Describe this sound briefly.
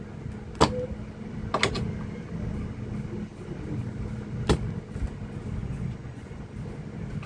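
Desoldering work on a circuit board with a soldering iron: a handful of sharp clicks and taps of metal on the board, spread out, over a steady low hum.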